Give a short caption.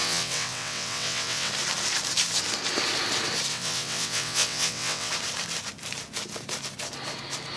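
A wet shaving brush being swirled and scrubbed against shaving soap to load and whip up the lather: a continuous, scratchy, bristly rubbing made of rapid strokes.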